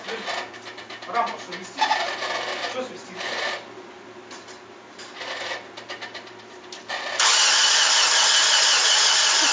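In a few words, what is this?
starter motor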